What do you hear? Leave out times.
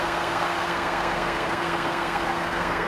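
1994 Ford LA9000 truck tractor's diesel engine idling steadily.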